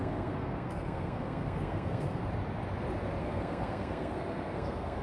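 Steady low rumble of distant traffic, even in level throughout.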